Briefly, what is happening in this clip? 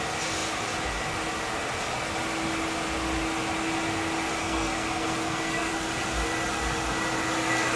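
Rhino-Mat all-in-one auto mat wash-and-dry machine running with a rubber floor mat passing through, a steady blower-like whirring.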